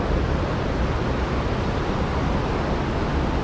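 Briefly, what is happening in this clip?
Steady rushing wind noise on the microphone of a moving bicycle-mounted camera.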